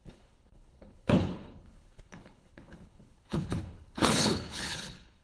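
Tools and a steel cam phaser being handled on a workbench: a sharp thud about a second in, then metallic clattering in the last two seconds as a socket is picked up and set on one of the phaser's cover bolts.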